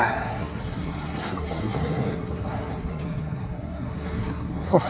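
Steady wind and sea wash on the microphone, with a few faint clicks and rustles of hands working a lure free from a landing net's mesh; a short louder noise comes just after the start and another about four and a half seconds in.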